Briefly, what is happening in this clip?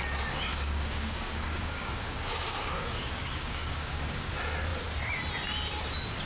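Park ambience: birds chirping and singing over a steady low outdoor rumble, with a few heavy out-of-breath exhalations from a winded runner.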